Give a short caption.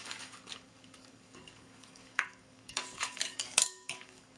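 A silicone spatula scraping mashed avocado around a glass mixing bowl.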